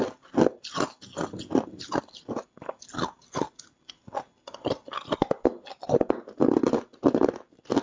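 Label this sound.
ice chewing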